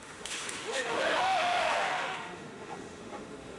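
Table tennis ball struck on the bats with sharp clicks about half a second in. A loud burst of shouting and cheering in the hall follows about a second in, lasts roughly a second and a half, then dies away.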